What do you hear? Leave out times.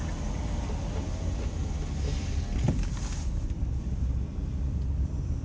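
Steady low road rumble inside a vehicle cabin as it drives slowly on an icy, slushy interstate.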